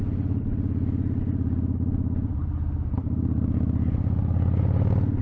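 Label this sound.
motorcycle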